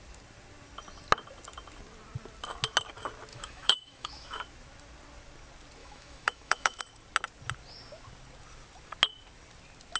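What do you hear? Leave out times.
A spoon clinking against small porcelain cups as seasonings are spooned in and a dipping sauce is mixed: short, bright clinks that ring briefly, in scattered groups.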